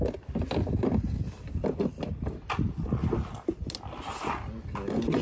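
Plastic seat of a Power Wheels ride-on truck being set in place and pressed down onto the body: a run of irregular plastic knocks, clicks and clatter, busier near the end.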